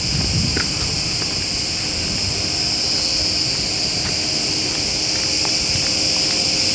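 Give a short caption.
Cicadas shrilling in a steady, high-pitched chorus, typical of a hot summer day in pine trees.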